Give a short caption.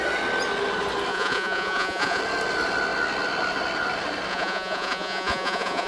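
Lippert Schwintek in-wall RV slide-out motors running with a steady whine as the slide room extends evenly on its rails.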